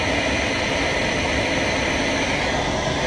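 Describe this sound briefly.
Handheld hair dryer running steadily, blowing air through a small dog's wet fur.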